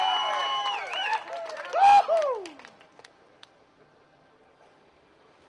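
Voices whooping and cheering for an award winner: a long held whoop, then a loud rising-and-falling one about one and a half seconds in. After that it drops to faint background noise.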